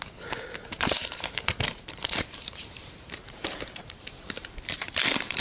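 Foil trading-card booster pack crinkling and tearing as it is handled and opened, in several irregular bursts of crackling.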